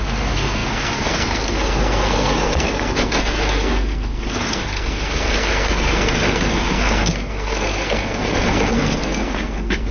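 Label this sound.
hose water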